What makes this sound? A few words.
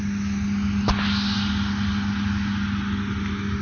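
tractor engine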